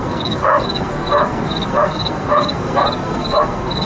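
A dog barking six times in quick succession, over insects chirping in a steady high rhythm.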